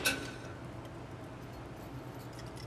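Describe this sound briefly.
Small benchtop metal lathe running while turning an aluminum bar, its motor and gearing humming steadily.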